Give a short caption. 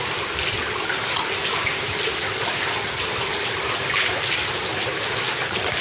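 Steady trickle of running water from the villa's entrance water feature, with a few faint clicks.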